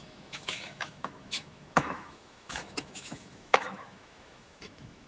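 Light, irregular taps and clicks, about a dozen, from a drawing tablet and its stylus being handled. The two sharpest come about one and a half seconds in and about two-thirds of the way through.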